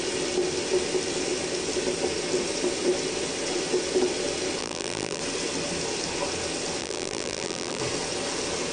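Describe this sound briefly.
Bathroom sink tap running steadily.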